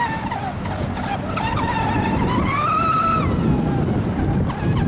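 RC Triton speedboat running flat out, its high motor whine dropping in pitch as it passes, climbing again, then falling away near the end, over the hiss of its spray on the water.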